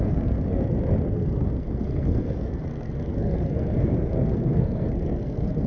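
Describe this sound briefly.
Steady low rumble on the deck of a fishing boat at sea: wind buffeting the microphone over the noise of the boat's engine, with no distinct events.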